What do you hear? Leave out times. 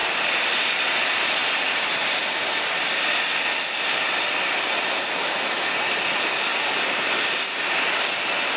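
Steady jet-turbine hiss and whine of aircraft on an airport apron, even and unchanging throughout.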